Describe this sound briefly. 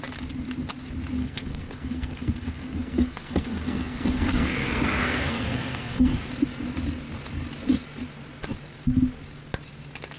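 Crumbly powder bars crushed between fingers into loose powder in a plastic tub: soft irregular crunches and sharp ticks.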